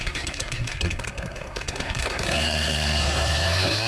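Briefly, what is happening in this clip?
Two-stroke Husqvarna cut-off saw running low.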